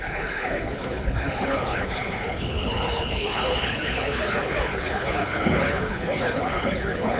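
Several people talking indistinctly in the background, their voices overlapping into faint chatter.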